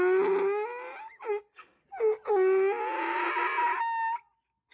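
Young donkey braying: long, loud hee-haw calls that see-saw between a lower and a higher pitch, in two bouts, the first breaking off about one and a half seconds in and the second running from about two seconds to past four.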